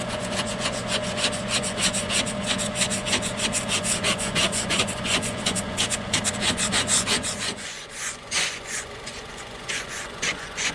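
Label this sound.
ice scraper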